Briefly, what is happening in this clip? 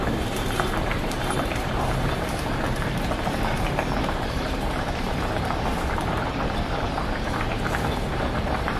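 Wet sauce and vegetables sizzling and bubbling in a hot stainless steel wok, with steady small crackles, as handfuls of fresh yellow noodles are dropped in.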